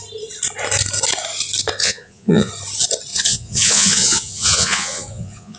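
Cardboard jigsaw puzzle pieces handled on a carpet: scattered light rustles and clicks as they are picked up, slid and set down.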